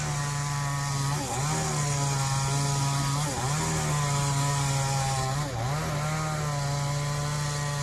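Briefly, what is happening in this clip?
Two-stroke gasoline chainsaw running at high revs while cutting through a thick wooden beam.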